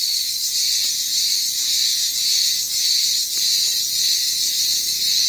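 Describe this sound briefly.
A chorus of many cicadas singing at once: a steady, high, buzzing drone with a fast pulse.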